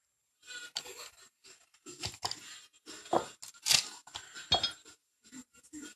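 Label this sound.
pouring containers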